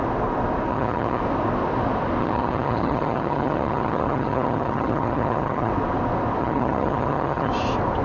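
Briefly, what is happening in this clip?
Steady in-car road and engine noise of a car cruising on a highway, picked up by a dashcam's microphone, with a faint steady whine.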